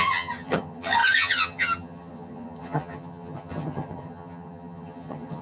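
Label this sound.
massage gun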